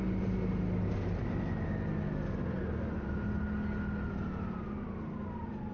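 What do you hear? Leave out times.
2004 Orion VII CNG city bus running, its Detroit Diesel Series 50G natural-gas inline-four droning low, with a high drivetrain whine.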